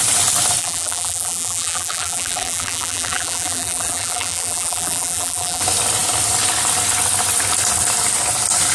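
Chicken chilli pakoras deep-frying in a deep pan of hot oil: a steady bubbling sizzle, with a few brief sharper crackles.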